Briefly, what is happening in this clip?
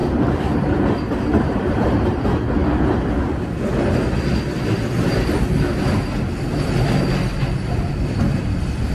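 Perley Thomas streetcar running on the St. Charles line rails: a quieter stretch with a steady low hum.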